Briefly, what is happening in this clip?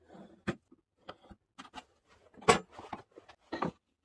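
Scattered sharp clicks and light knocks as pieces of wood and a metal square are handled on a wooden board.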